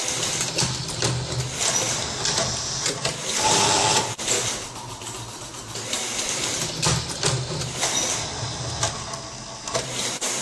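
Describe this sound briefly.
Homemade mechanical Turing machine running: its small motors step the pinned disc tape round and work the read/write head on the metal pins.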